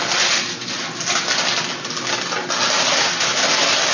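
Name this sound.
parchment paper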